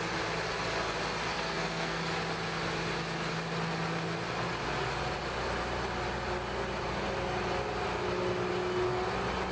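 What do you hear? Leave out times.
Heavy vehicle engines running steadily at idle.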